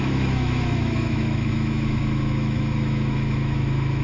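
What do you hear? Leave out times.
ATV engine running under load as the quad wades through deep water, with water splashing and hissing around the front.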